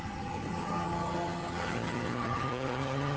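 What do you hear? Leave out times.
Porsche 718 Cayman GT4 RS's naturally aspirated 4.0-litre flat-six accelerating.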